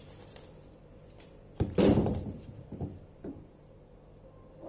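Kitchen things handled on a counter: a thump and a loud rattle about two seconds in, then a few lighter knocks.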